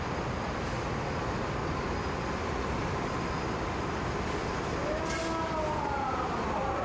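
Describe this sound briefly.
Steady street traffic noise, with a city bus and trucks passing close.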